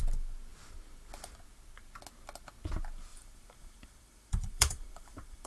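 Irregular keystrokes and clicks on a computer keyboard and mouse while entering a drawing command. A few heavier taps stand out, the loudest about four and a half seconds in.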